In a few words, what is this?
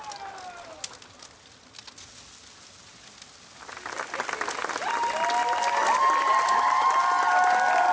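crowd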